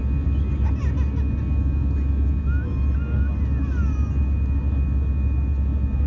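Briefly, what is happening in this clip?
Airliner cabin noise in flight: the engines and airflow make a steady, loud low rumble, with a few faint steady whining tones above it.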